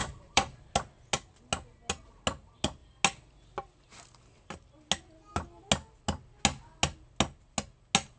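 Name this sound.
machete chopping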